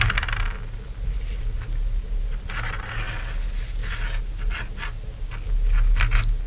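Fingers rubbing and scraping close to the microphone while tying a knot in monofilament fishing line around a lead sinker and swivel, with small hard clicks from the sinker and metal swivel knocking together.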